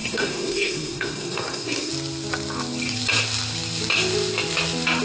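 Onion and ham stir-frying in a pan with a light sizzle, turned with a spatula that scrapes and knocks against the pan a few times, the loudest knock a little past the middle.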